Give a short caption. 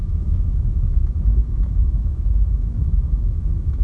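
Renault Clio 4 with the 1.5 dCi 90 four-cylinder turbodiesel driving, heard from inside the cabin: a steady low rumble of engine and road noise, with a faint steady whine above it.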